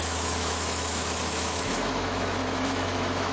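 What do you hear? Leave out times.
Drill press spinning a drum sander, grinding against the edge of a metal block pressed to it by hand.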